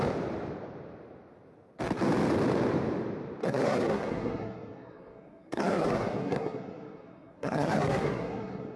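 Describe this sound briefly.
Mascletà firecrackers (masclets) going off in rapid, dense volleys.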